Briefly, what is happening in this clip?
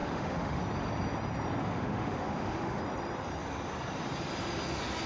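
Parrot Anafi quadcopter in flight, its propellers a faint high whine that wavers in pitch as it manoeuvres, over a steady low rumble.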